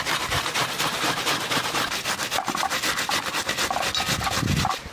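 Ripe watermelon flesh rubbed back and forth on a stainless-steel hand grater: a quick, even run of rasping strokes, several a second, that stops near the end.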